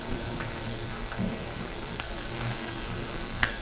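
Steady low hiss of room noise with a few faint, sharp clicks scattered through it.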